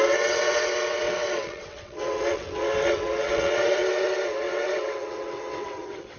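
Steam whistle of former White Pass and Yukon 192, a narrow-gauge steam locomotive, blowing two blasts: a shorter one, then a longer one of about four seconds. The whistle sounds several tones at once as a chord.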